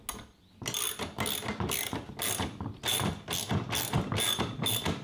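Ratchet socket wrench clicking in quick repeated back-strokes, about three a second, starting about half a second in, as a 7/16-inch socket tightens the nuts on the spreader's frame bolts.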